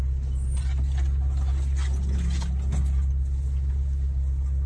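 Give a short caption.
Jeep Wrangler Rubicon driving slowly on a rough dirt trail, its engine a steady low drone heard from inside the vehicle.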